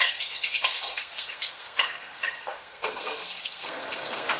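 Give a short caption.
Food sizzling and frying in a wok on a commercial gas wok range, with the metal wok ladle repeatedly scraping and clanking against the pan.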